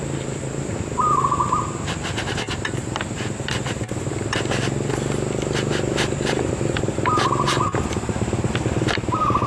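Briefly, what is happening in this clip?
Zebra dove cooing.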